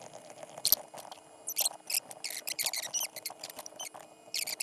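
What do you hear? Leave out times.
Stylus scratching across a drawing-tablet surface in many quick, irregular strokes, each a short bright scratch, over a faint steady hum.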